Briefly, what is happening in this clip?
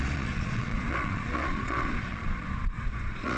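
Motocross dirt bike engine being ridden hard around a dirt track, revving up and down repeatedly as the rider accelerates out of turns and backs off into them.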